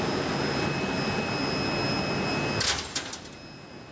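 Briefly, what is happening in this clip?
An 800 kW induction heating machine and automatic forging furnace running: a steady high-pitched whine over loud, even machine noise and a low hum.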